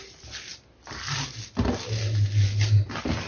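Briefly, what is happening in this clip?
Hands kneading raw minced-meat beyti kebab mixture in a perforated stainless-steel tray: a quick, irregular run of soft smacks and rubbing as the meat is squeezed, pressed and slapped down.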